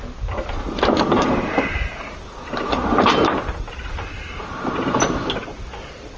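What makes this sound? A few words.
sawmill carriage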